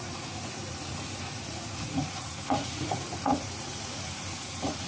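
Chicken in oil and yogurt masala frying in a nonstick pan with a steady sizzle, while two wooden spatulas turn it, knocking and scraping against the pan a few times, loudest about two and a half and three and a half seconds in.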